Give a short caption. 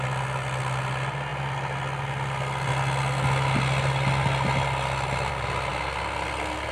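Komatsu excavator's diesel engine running under load while digging and dumping soil into a dump truck.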